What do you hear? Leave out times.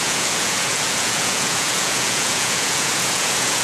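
Small stream running over stones, a steady rushing hiss of water.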